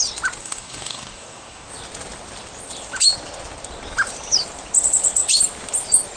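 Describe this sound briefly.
Small garden birds at a seed-covered bird table: scattered short high chirps and calls mixed with sharp ticks, with a few brief flurries, likely wingbeats, as birds come and go.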